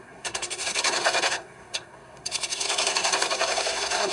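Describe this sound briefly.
Straight hollowing tool cutting inside a spinning poplar hollow form on a wood lathe, a rasping scrape as it cleans up the bottom of the hollow. It comes in three long passes with short pauses.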